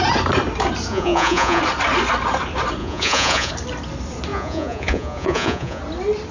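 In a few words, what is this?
water tap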